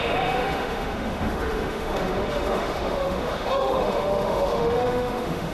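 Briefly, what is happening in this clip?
Indistinct chatter of men's voices in a gym.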